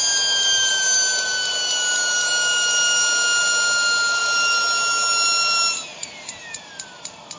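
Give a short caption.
DIY turbocharger-based gas turbine jet engine spinning up on a start attempt that fails to light.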